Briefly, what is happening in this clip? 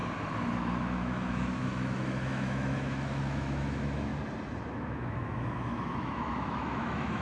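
Jet noise from the four Progress D-18T turbofans of an Antonov An-124-100 freighter flying past on approach: a steady rushing rumble that swells and eases several times.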